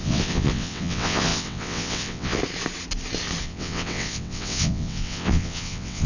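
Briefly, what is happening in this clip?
Hands squeezing and crumbling blocks of baking soda into powder: a dense, irregular run of crunches and crackles.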